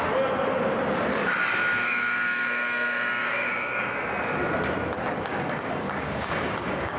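An ice rink's horn sounds one steady blast of about two seconds, over the noise of the crowd, signalling the end of the game.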